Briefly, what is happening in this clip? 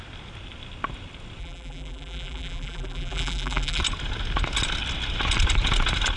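Mountain bike going downhill on a gravel trail: tyres crunching over loose gravel and the bike rattling over bumps, with wind rumbling on the camera's microphone. The noise comes and goes in loudness.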